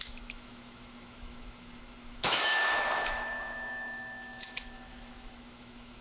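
Bond Arms Stinger 9mm double-barrel derringer fired twice with a 147-grain subsonic hollow-point load. The first shot comes near the middle, the second about four seconds later at the very end, and each sharp report is followed by a long metallic ringing decay.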